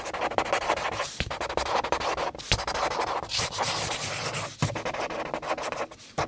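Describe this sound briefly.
Marker drawing on paper: the tip scratching across the sheet in a continuous run of strokes, broken by many short pauses where it lifts off.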